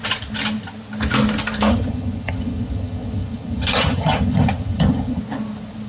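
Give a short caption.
Computer keyboard typing in short bursts of keystrokes with pauses between them.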